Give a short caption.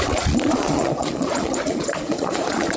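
Shallow water trickling and splashing, a run of small splashes and drips, as a cast net with fish in it is worked in the water.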